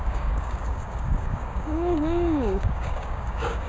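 One short wordless voice sound about halfway through, a bit under a second long, its pitch rising, dipping and falling, over a steady low rumble on the microphone and a couple of soft thumps.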